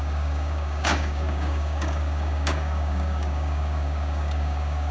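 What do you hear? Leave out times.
Hitachi EX30 mini excavator's diesel engine running steadily under load as it digs and dumps soil, its pitch shifting slightly now and then. A few short knocks.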